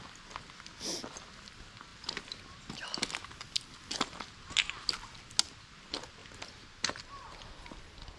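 Footsteps on a path of loose flat stones, with irregular sharp clicks as the stones shift and knock together underfoot.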